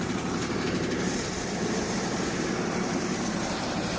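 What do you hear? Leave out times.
Tractor-driven babool wood-cutting machine (toka) running steadily and loudly, chipping babool logs, its cutting noise mixed with the tractor engine under load.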